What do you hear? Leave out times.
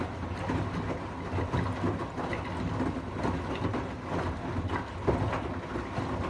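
Arçelik 8120 PMG front-loading washing machine on its rinse cycle.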